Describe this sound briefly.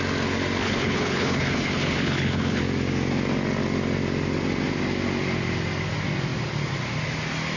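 Road vehicles driving by: an Isuzu minibus's engine running as it passes.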